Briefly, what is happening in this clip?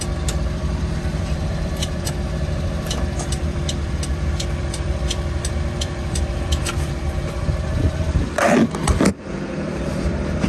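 A few short beeps.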